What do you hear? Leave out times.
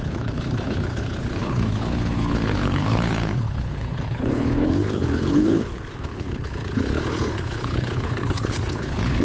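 Dirt bike engine being ridden, its pitch rising and falling again and again as the throttle is opened and closed.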